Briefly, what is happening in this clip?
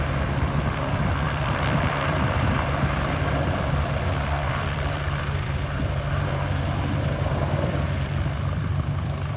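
RNZAF military helicopter in flight over the airfield: a steady rotor thrum and engine hum.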